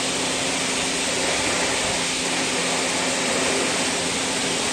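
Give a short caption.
Self-service car wash foam brush running, with a steady hiss and hum of the bay's pressurised foam feed as the brush scrubs a car's body.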